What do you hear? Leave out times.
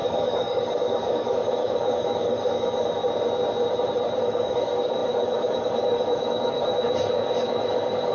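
Indesit front-loading washing machine running, with a high motor whine that rises slowly in pitch over a steady hum.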